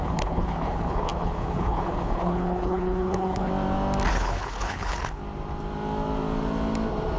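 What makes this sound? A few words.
car engine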